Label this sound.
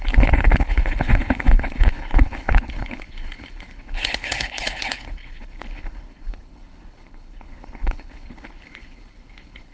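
footsteps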